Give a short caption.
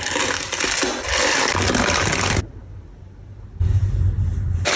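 Thin tissue and wrapping paper crinkling and rustling as it is unwrapped by hand from rolls of washi tape.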